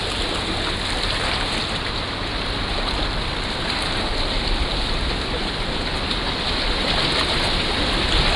Water Acoustic, Consumers slope block
福建省 (Fujian), Mainland - Taiwan Border